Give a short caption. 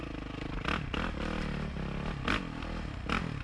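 Yamaha dirt bike engine running under changing throttle as it is ridden over a rough dirt trail, with clattering and knocks from the bike over the ground.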